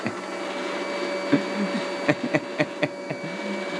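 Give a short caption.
CleanMate QQ-2 robot vacuum running, a steady motor whine with scattered clicks and knocks as it works its way around, its vacuum section working normally.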